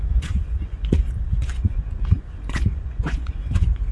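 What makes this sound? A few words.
bird and footsteps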